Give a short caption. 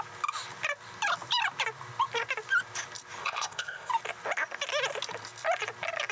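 Sped-up voices of two people talking while building LEGO, turned by the time-lapse into fast, high-pitched, chipmunk-like chattering that never forms words.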